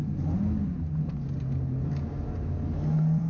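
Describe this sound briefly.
Honda Integra DC5's four-cylinder engine, fitted with an aftermarket full exhaust and intake, heard from inside the cabin on track. The engine note climbs under hard acceleration and drops sharply several times at gear changes and braking, under steady road and wind noise.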